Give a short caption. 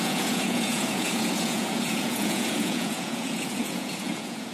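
Diesel locomotive engine running steadily as it hauls a container freight train away, its sound fading steadily.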